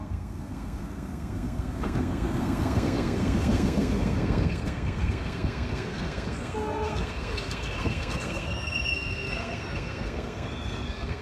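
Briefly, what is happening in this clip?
A Sri Lanka Railways Class M10-A diesel locomotive passing close by.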